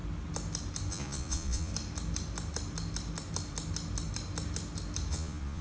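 Small buzzer on an Arduino traffic-light breadboard clicking rapidly and evenly, about six clicks a second, sounding the amber phase as a warning. It starts just under half a second in and stops about five seconds later as the light turns red.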